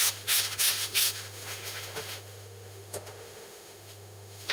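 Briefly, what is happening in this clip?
A freshly sharpened knife slicing through a sheet of paper in quick repeated strokes, each cut a short crisp rasp, testing the edge.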